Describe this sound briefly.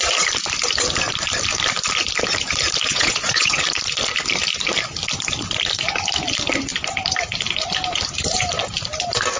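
Battered curry leaves frying in hot oil in a karai.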